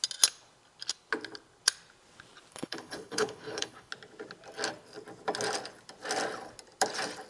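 Hand ratchet wrench clicking as the footpeg's mounting bolt is run in. A few sharp separate clicks come first, then from about two and a half seconds in, repeated bursts of rapid ratcheting as the handle swings back and forth.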